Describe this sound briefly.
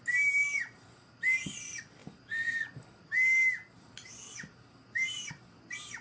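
A toddler blowing short toots on an orange plastic toy recorder, about twenty single notes in a row, the first few lower and the rest higher, each note sagging as it ends.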